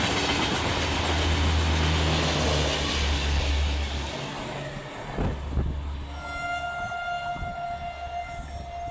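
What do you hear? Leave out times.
Two electric trains running through a station at speed on parallel tracks: a MEMU electric multiple unit and an LHB express hauled by a WAG-7 electric locomotive.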